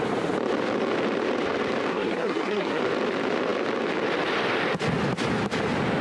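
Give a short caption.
Aerial fireworks display: a dense, continuous barrage of shell bursts and crackling.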